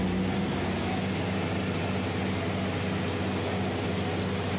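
Diesel tractor engine running steadily with a low, even drone. A little under a second in, its deepest rumble drops away.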